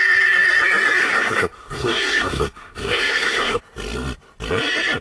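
A pony whinnying: one long, high call lasting almost two seconds, followed by five shorter, weaker calls in quick succession.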